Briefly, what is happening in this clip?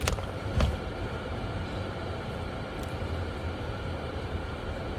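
Steady low rumble of a car's engine and tyres on a snow-covered road, heard inside the cabin, with a few short sharp clicks.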